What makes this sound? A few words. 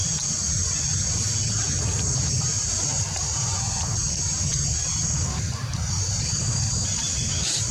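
insects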